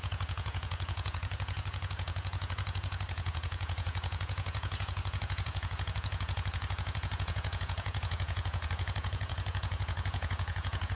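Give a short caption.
1954 John Deere 40's two-cylinder engine running steadily as the tractor pulls a 20-blade disc harrow through garden soil.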